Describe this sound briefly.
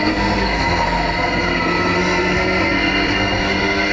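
Race car engine at full throttle, heard from inside the cockpit, its pitch climbing slowly through a long pull in fourth gear.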